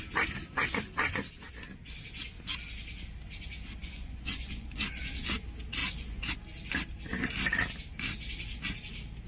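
Kitchen prep work: irregular sharp taps and scrapes, roughly two a second, from cutting vegetables or working spices, with the loudest cluster a little before the end.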